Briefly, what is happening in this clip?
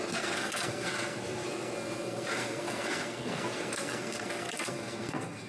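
Hammer blows at a cobbler's bench, struck on a boot fitted on a metal last.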